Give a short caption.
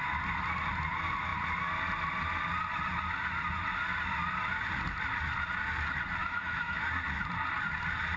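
Engine of an off-road 4x4 competition vehicle running hard under load, heard from inside its stripped cabin, loud and steady with its pitch drifting up and down with the throttle.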